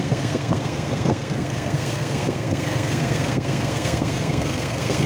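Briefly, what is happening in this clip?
Small motorboat's engine running steadily at cruising speed, a low even drone, with short irregular knocks over it.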